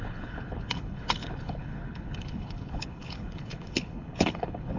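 Scattered small metal clicks and light knocks of pliers and a lure being worked out of a jack crevalle's mouth, the loudest about four and a half seconds in, over a steady low rumble.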